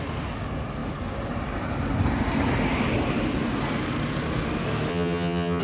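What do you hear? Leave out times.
A car driving slowly along a narrow street toward the listener.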